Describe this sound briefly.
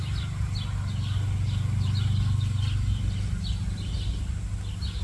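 Outdoor backyard ambience: small birds chirping over and over in the background, over a steady low rumble.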